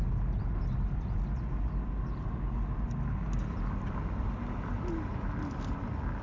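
Steady low rumble of a car driving along a road, heard inside the cabin: engine and tyre noise, with a few faint clicks.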